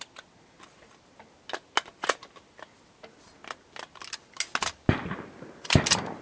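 Scattered sharp metallic clicks and clacks of an AR-15 with a .22 LR upper being handled at a shooting bench, with louder knocks about five and six seconds in.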